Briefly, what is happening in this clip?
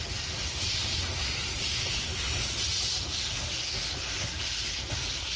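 Small steam locomotive sounds one short whistle blast.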